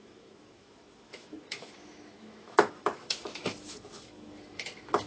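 Scattered small metallic clicks and taps of long-nose pliers and a soldering iron against the circuit board and wire while an ESC lead is soldered onto a quadcopter's power distribution board. The sharpest clicks come about three seconds in and again near the end, over a faint steady hum.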